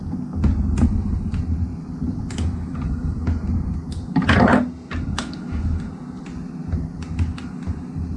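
Plastic screen bezel of a Lenovo ThinkPad T490s being pressed and snapped back onto the display lid: scattered small plastic clicks, with one louder snap about four and a half seconds in.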